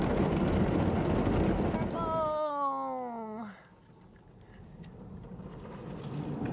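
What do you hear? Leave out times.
Automatic car wash heard from inside the car's cabin: water spray and spinning cloth brushes running loudly over the car.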